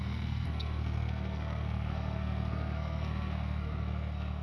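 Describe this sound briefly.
Ford tractor engine running steadily as it pulls a two-row precision seed drill while sowing maize.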